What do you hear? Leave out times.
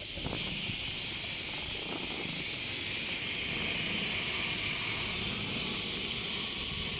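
A steady high hiss throughout, with scattered soft bumps and rustles as a black-and-white cat headbutts and rubs its head and fur against the camera.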